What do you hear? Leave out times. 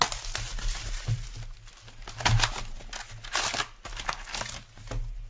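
Trading-card pack wrappers being torn open and crinkled by hand, with cards handled between packs. The crinkling comes in two long runs.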